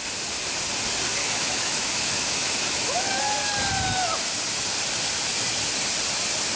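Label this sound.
waterfall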